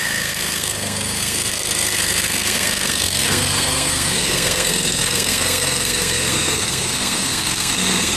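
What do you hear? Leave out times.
Cordless Makita drill spinning a 2 1/8-inch bi-metal hole saw through the van's steel body panel.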